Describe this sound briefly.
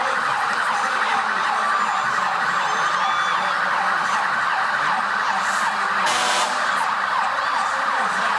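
Several police sirens sounding at once, their pitches sweeping rapidly up and down over one another, from a column of police motorcycles and cars.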